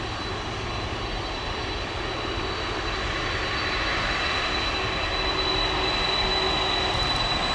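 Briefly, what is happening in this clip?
Boeing 747-400 freighter's four jet engines at taxi power as it lines up for takeoff.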